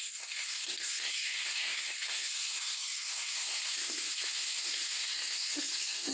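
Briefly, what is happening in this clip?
Indian mackerel shallow-frying in oil in a nonstick pan, sizzling steadily, with a wooden spatula scraping and pressing the fish now and then.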